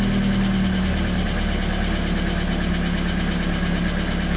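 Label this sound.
truck engine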